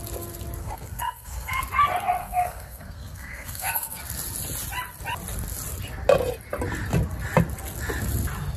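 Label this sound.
pot lid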